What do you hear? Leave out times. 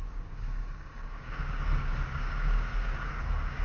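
Motorcycle engine running under way, with wind rushing over the handlebar-mounted microphone. The sound is moderate at low speed.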